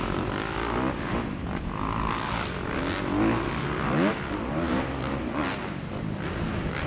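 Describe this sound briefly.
2016 Kawasaki KX250F's four-stroke single-cylinder engine revving up and down hard as it races a dirt arenacross track, with other motocross bikes running close by. Frequent knocks and wind rush on the helmet camera's microphone cut through the engine note.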